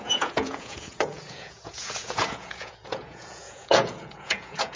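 Scattered knocks and thumps with shuffling as a person climbs up onto a tractor and settles into its seat, with a sharper knock about four seconds in.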